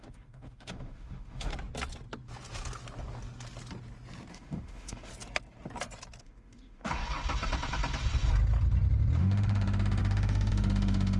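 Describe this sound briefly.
1992 Ford Ranger's 3.0L Vulcan V6 being started, heard from inside the cab.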